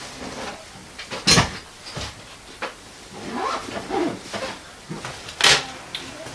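Two sharp clicks or knocks about four seconds apart, the second the loudest, with lighter taps between them and a brief wavering, pitched sound near the middle.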